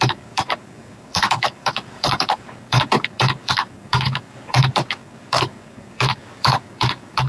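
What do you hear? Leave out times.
Typing on a computer keyboard: quick, irregular keystrokes.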